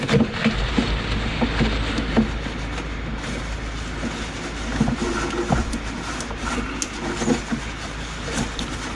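Rustling of a paper towel and light knocks and scrapes from hands moving a rubber air-intake duct under a car's hood, over a steady low rumble that sets in about half a second in.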